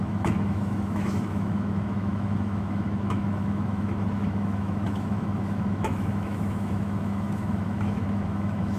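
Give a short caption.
A metal spoon clinks and scrapes against a stainless steel pan a few times, with three sharper clicks standing out. Under it runs a steady low hum.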